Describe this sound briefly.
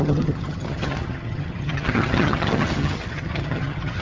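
Mountain bike ridden fast down a dirt jump trail: wind buffeting the microphone as a steady low rumble, with many small knocks and rattles of the tyres and bike over the rough ground.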